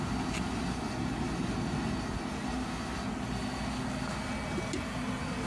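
Steady whir of the air blower forcing air into a backyard charcoal furnace, with a steady low hum throughout. A few light clicks break in, the sharpest about five seconds in.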